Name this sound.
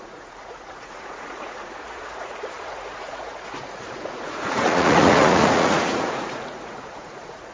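waves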